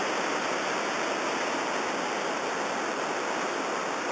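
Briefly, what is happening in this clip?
Steady rush of whitewater pouring over a steep, rocky creek drop.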